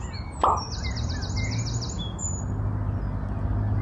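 A single short plop with a quickly falling pitch about half a second in, the loudest sound, as the rubber duck goes into the trailer. It is followed by a fast trill of about ten high notes and scattered bird chirps over a low steady hum.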